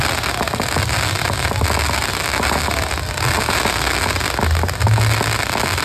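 Fireworks going off: a dense, uneven run of sharp cracks and pops, several a second, over a low rumble.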